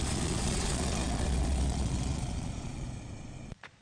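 A steady low rumbling noise with a hiss over it, holding an even level and cutting off suddenly near the end.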